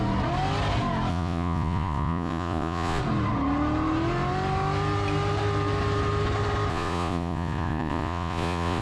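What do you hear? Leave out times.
Drift car engine revving hard, its pitch swinging up and down again and again as the car slides.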